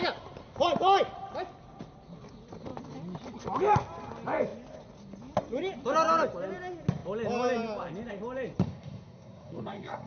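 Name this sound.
volleyball game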